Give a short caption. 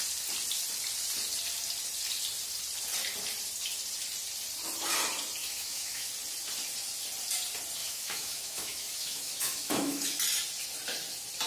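Hot oil sizzling steadily in an aluminium wok as cubes of tofu deep-fry.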